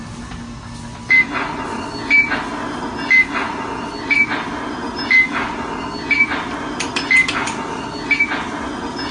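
An electrical device hums steadily and gives a short, high beep about once a second, eight beeps in all. It starts about a second in and stops suddenly near the end.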